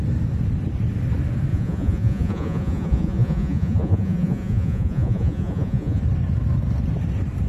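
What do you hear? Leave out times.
A column of motorcycles, a mix of cruisers and sport bikes, riding slowly past one after another. Their engines run in a continuous low drone, rising and falling in pitch as individual bikes pass.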